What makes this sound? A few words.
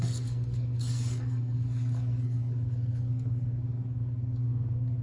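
spray can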